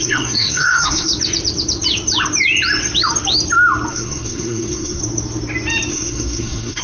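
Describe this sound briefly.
Birds chirping.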